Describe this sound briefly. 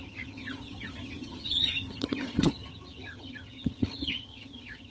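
Dong Tao chickens clucking on and off, with a few sharp knocks.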